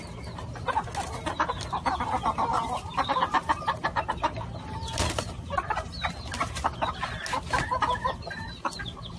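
Roosters fighting: a flurry of wing flaps and scuffling clicks, with short clucking calls throughout. There is one louder sharp knock about halfway through.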